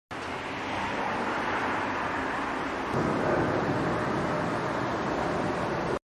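Steady road traffic noise from cars on the street, swelling a little about halfway through.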